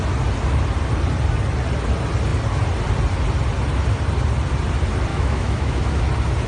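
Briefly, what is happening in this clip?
Loud, steady roar inside a military transport aircraft's cargo hold: deep engine drone with a rushing airflow hiss over it, unbroken throughout.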